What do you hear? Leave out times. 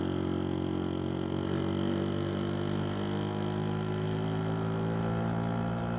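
Vespa PTS scooter's two-stroke single-cylinder engine running steadily while the scooter is ridden.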